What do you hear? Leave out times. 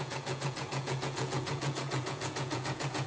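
CNY E960 computerised embroidery machine stitching at steady speed: a rapid, even run of needle strokes over a constant motor hum. It is a test run after the machine was repaired for jamming.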